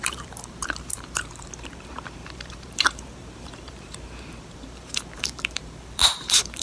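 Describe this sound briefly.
Close-miked chewing of bubble gum: a run of wet mouth clicks and smacks, with several sharp gum pops standing out.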